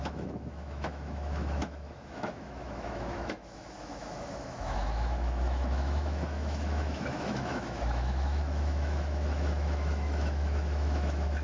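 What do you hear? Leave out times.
Engine of an old lattice-boom crawler crane running as the crane travels on its tracks, with a heavy low rumble that swells and drops in long stretches.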